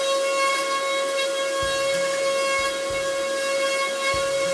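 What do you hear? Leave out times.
Random orbital sander with a 240-grit disc running against a car's rear bumper: a steady high-pitched whine over the hiss of sanding.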